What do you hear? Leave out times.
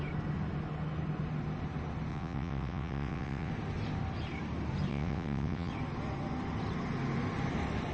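Road traffic noise from passing vehicles.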